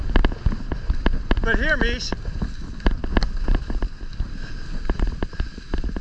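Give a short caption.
Skis running fast down a snow piste: a steady rush of wind on the microphone over the scrape and chatter of ski edges on the snow.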